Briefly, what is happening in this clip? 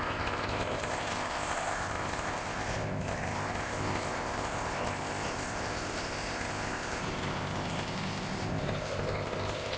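Several pneumatic jackhammers breaking up concrete at the same time: a continuous, loud, overlapping clatter that echoes in the tunnel.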